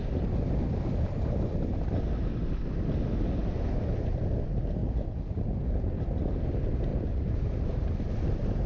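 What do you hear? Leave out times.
Wind buffeting the microphone of a camera mounted on a hang glider in flight: a loud, steady low rumble of airflow at flying speed.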